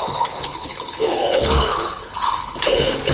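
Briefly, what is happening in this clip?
Motorized toy dinosaurs walking on a wooden tabletop.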